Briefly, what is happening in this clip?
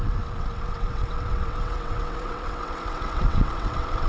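Hyundai Trago dump truck's diesel engine running as the hydraulic hoist raises the loaded tipper body, with a steady whine over gusting wind on the microphone.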